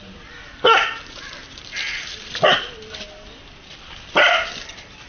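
Nadan dog barking aggressively in four single, sharp barks spaced one to two seconds apart.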